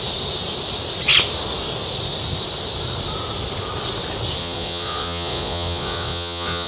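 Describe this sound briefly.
Steady high-pitched drone of insects.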